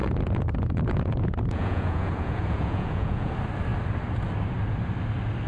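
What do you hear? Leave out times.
Union Pacific 844, a 4-8-4 steam locomotive, and its train passing close by: a loud low rumble with many rapid clicks.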